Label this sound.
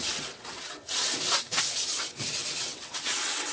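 scouring pad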